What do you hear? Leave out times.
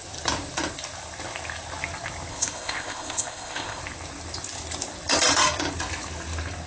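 Bread pakora deep-frying in a steel pot of oil, a steady sizzle, with a steel slotted skimmer clinking against the pot now and then.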